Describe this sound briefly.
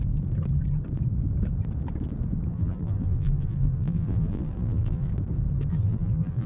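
Steady road and engine rumble inside a vehicle cabin at highway speed, with many scattered sharp ticks of rain hitting the windshield.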